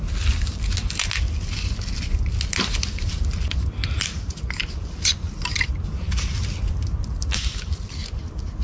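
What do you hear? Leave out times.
Dry grass and small twigs rustling, crackling and snapping as they are gathered by hand from the ground and pushed into a cinder-block stove, in irregular sharp crackles over a low steady rumble.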